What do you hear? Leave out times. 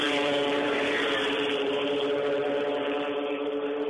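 Old Honda flat-track racing motorcycle engine running at high revs at full speed down the straight of a dirt mile oval.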